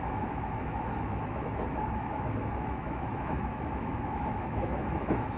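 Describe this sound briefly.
E257 series 0-subseries electric limited express train running at speed, heard inside the carriage through the window glass: a steady rumble of wheels on rail with a faint whine that comes and goes and a few sharp clicks.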